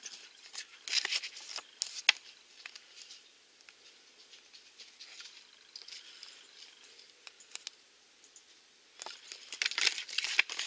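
Rustling and crinkling of a folded paper collector's card being unfolded and handled, with scattered sharp clicks. The rustling is louder about half a second in and again around nine and a half seconds in.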